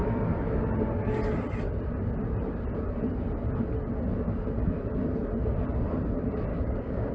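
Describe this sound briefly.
Konstal 803N tram running along its track, heard from the driver's cab: steady running noise of the wheels on the rails and the motors.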